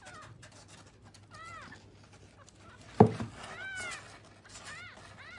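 A kitten mewing: four or five short, high mews, each rising then falling in pitch, over light scratching and rustling on cardboard. A single sharp thump about three seconds in is the loudest sound.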